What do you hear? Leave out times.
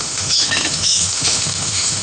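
Fish steaks sizzling as they fry in hot mustard oil in a wok, with a metal spatula scraping and clicking against the wok as the pieces are turned and lifted out.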